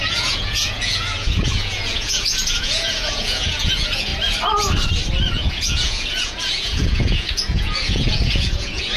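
Many caged birds chirping and squawking together, with a few short bursts of wing flapping about one and a half, four and a half and seven and a half seconds in.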